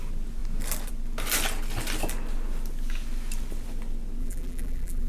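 Light handling of jewellery pliers, copper wire and small metal spacer beads: a few soft rustles, then scattered small clicks as the pliers grip the wire to start a wrapped loop.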